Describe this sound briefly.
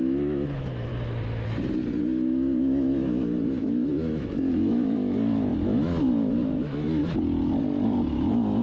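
GASGAS EC 300 two-stroke enduro motorcycle engine, heard from on board, running at low, wavering revs with a few quick throttle blips.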